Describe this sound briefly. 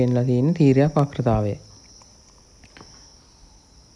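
A man lecturing in two stretches of speech, with a steady high-pitched background drone under it throughout.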